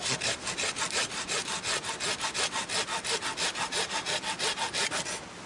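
Small hand saw cutting through a wooden branch: quick, even push-pull rasping strokes, about five a second, that stop shortly before the end, followed by a single small click.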